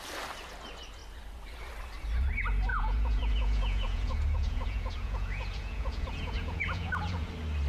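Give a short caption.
Outdoor ambience fading in.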